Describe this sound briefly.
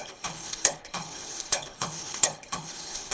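HP 88781A nine-track reel-to-reel tape drive running while it writes a tar backup to tape: a steady rush from the tape transport.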